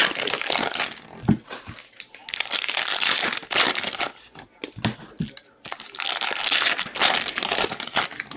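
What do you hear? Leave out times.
Foil football-card pack wrappers being torn open and crinkled by hand, in four bursts of crackling separated by short pauses.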